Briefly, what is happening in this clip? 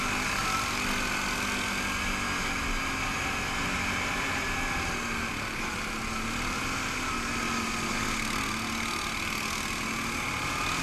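ATV engine running under way on a dirt trail, its pitch rising and falling with the throttle, with a higher whine that wavers along with it.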